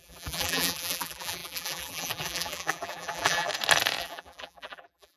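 Clear plastic bag crinkling as it is handled and emptied, with small hard plastic toy pieces clicking as they drop onto the tabletop; it dies down near the end.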